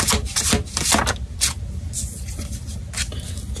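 A deck of oracle cards shuffled in the hands. It gives a quick run of sharp card snaps in the first second and a half, then fainter, sparser card clicks.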